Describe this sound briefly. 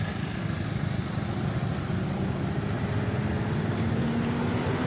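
Road traffic close by: motorcycle and motor-tricycle engines running and passing in a steady din, with people's voices mixed in.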